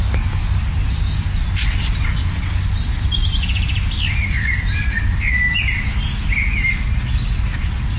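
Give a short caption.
Birds singing and calling: many short chirps, whistles and quick trills, faint, over steady low background noise.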